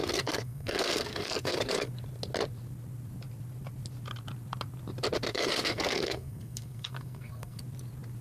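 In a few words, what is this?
Lego bricks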